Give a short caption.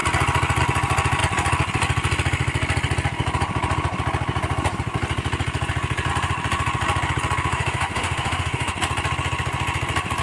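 Husqvarna TF 545P power tiller's petrol engine running steadily under load while its tines churn through soil.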